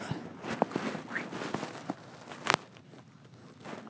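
Small scrapes and light plastic clicks of a die-cast toy car being pushed along and onto a plastic toy car-carrier trailer, with one sharper click about two-thirds of the way through.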